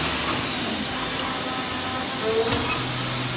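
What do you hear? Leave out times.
Amera Seiki TC-3XL CNC lathe running with a steady hum while its tool turret moves and indexes: motor tones come and go.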